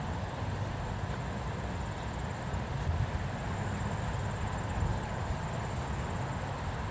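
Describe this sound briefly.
Footsteps of someone walking.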